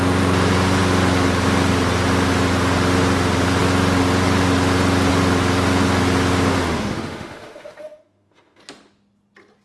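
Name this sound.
lawn mower engine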